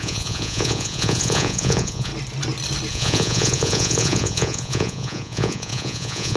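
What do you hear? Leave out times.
Roulomat Senior 60 coin-counting machine running: its motor runs while coins rattle and click rapidly through the spinning bowl and counting head.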